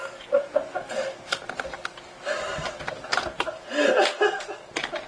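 A run of sharp, irregular clicks, like buttons or keys being pressed, with a man chuckling quietly about three and a half seconds in.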